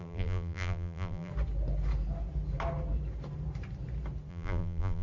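Metal fork stirring soggy crushed Oreo biscuits and milk in a plastic ice-cream mould, with irregular light clicks and scrapes as the tines knock and drag against the plastic.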